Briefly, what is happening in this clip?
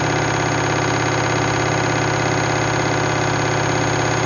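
Front-loading washing machine on a 1200 spin cycle: the drum spinning at high speed with a steady motor whine and hum.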